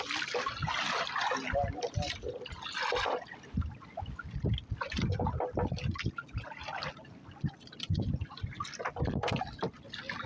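Sea waves slapping and sloshing against the hull of a small wooden fishing boat, in irregular splashes with low thuds; the sea is running strong.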